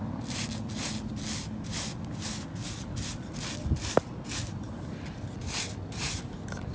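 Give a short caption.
Paintbrush bristles scrubbing paint onto rough concrete.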